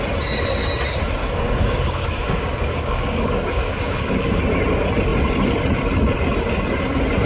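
Heritage diesel multiple unit pulling away slowly, its underfloor diesel engines running with a steady rumble. A thin, high wheel squeal sounds for about two seconds near the start.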